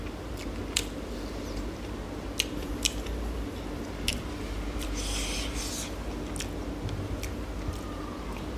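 A person eating up close: chewing with sharp wet clicks and smacks of the mouth, roughly one a second, and a short rustle about five seconds in, over a steady low hum.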